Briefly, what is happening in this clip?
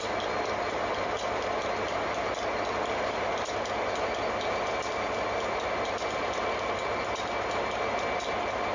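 Class 67 diesel locomotive standing with its EMD two-stroke V12 engine idling, a steady drone with a faint steady tone above it and a fast, light, high ticking over it.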